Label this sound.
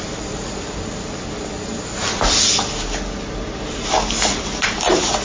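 dog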